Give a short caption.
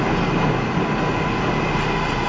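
New York City Subway 7 train pulling away over the switches of an elevated interlocking, running loud and steady.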